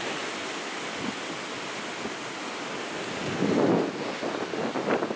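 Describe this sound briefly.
Ocean surf washing in onto the beach below, with wind rushing over the microphone.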